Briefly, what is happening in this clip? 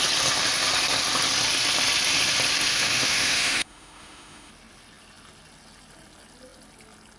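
Steak sauce sizzling and bubbling hard in a hot frying pan with the steak's juices.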